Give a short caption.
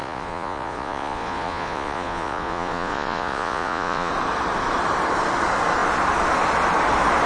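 City street traffic ambience.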